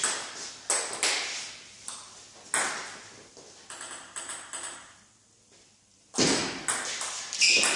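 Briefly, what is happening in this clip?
Table tennis rally: the ball clicking off the players' rubber-faced bats and the table top in a quick, uneven rhythm.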